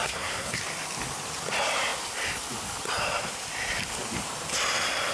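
A person breathing hard close to the microphone, about one rasping breath a second, over a steady rush of water.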